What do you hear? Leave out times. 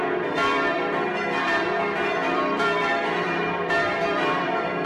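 Several large bronze church bells of St. Stephan, Karlsruhe, ringing together in a New Year peal, heard close up inside the belfry. Their clapper strikes overlap continuously, with a dense, uneven rhythm over the bells' sustained hum.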